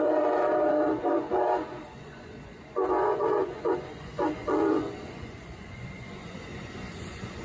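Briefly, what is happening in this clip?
Amtrak ACS-64 electric locomotive's multi-chime air horn.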